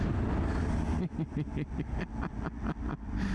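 Honda Hornet inline-four motorcycle engine running under the rider, with wind and road noise. From about halfway a rapid, regular pulsing of about six beats a second sets in, with the pitch sinking slightly as the bike slows.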